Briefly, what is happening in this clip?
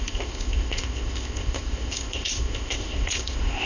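Close-miked eating: a person bites and chews with many small wet and crunchy clicks.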